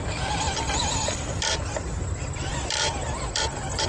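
Traxxas Modified RC car's electric motor and gear drive whining faintly as it drives off along a dirt track, the pitch wavering with the throttle, with a few sharp ticks.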